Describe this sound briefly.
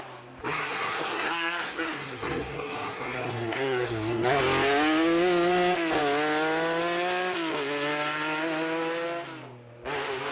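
Lancia Stratos HF rally cars' Ferrari-derived 2.4-litre V6 engines revving hard through the gears, the pitch climbing and dropping again and again as they accelerate and lift off. The sound breaks off abruptly a few times.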